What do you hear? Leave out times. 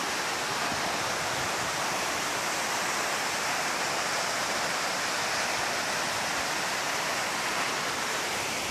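Tortum Waterfall's water falling down the rock face close by, a loud, steady rush with no breaks.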